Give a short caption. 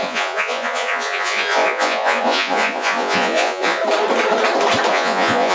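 Audience clapping, dense and irregular, mixed with crowd chatter.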